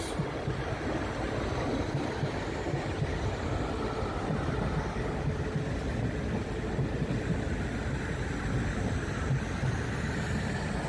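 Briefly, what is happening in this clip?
South Western Railway Desiro electric multiple unit passing slowly at close range.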